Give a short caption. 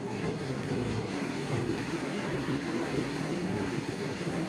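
Goods train's freight wagons rolling past at speed, a steady, unbroken rumble of wheels on the track, with wind buffeting the microphone.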